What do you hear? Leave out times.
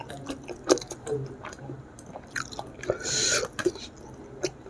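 Close-miked eating sounds of rice and chicken curry eaten by hand: chewing with irregular wet smacks and clicks.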